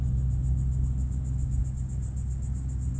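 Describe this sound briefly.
A steady low rumbling hum, like a motor running at a distance, under a continuous high pulsing buzz of insects.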